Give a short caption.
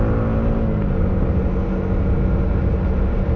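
Yamaha MT15's 155 cc single-cylinder engine running under way.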